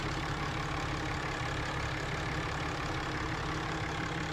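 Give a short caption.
Ram 3500's 6.7-litre Cummins turbo-diesel idling steadily, extremely quiet for a diesel.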